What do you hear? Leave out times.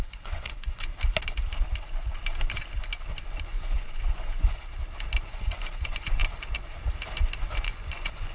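Mountain bike ridden over rough trail, rattling with constant irregular knocks over a heavy low rumble.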